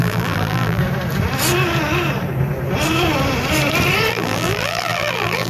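Axial SCX10 II Deadbolt RC crawler's electric motor and geared drivetrain whining as it crawls over rocks. The pitch rises and falls with the throttle and is loudest about five seconds in.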